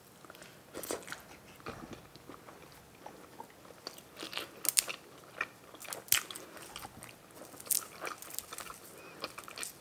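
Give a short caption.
Close-miked eating: a person biting and chewing grilled pork meatballs and red sausage, with many irregular crisp clicks and crunches.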